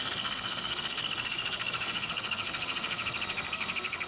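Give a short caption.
Stanley CTB12 cordless cable tool running under power, its motor giving a steady high whine that sinks slowly in pitch as it takes on load.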